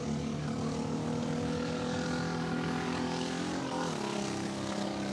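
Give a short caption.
Jeep Cherokee tough truck's engine running under throttle on a dirt race course. It holds a steady note.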